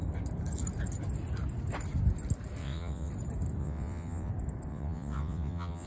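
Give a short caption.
Dogs panting and scuffling about on dry dirt while fetching tennis balls, with scattered short taps over a steady low rumble.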